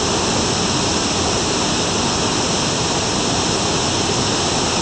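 Steady, even rushing hiss with no change in level, of the kind made by moving water or wind on the microphone.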